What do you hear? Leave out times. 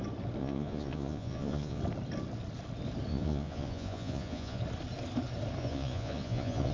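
Wind rushing over an action camera's microphone as a cyclocross bike rides over a wet, muddy dirt track, with tyre noise and light rattles from the bike.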